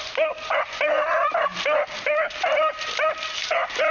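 Beagles barking in quick, repeated high yelps, about two to three a second and sometimes overlapping, as the hounds give tongue while trailing a scent through brush.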